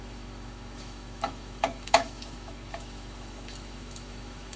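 Metal spatula clicking and tapping against a frying pan a handful of times, clustered between about one and a half and three seconds in, as garlic is stirred in hot oil.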